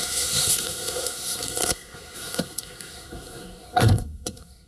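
A faint steady high tone in the first half, a sharp click about two seconds in, then a loud heavy thump about four seconds in that dies away.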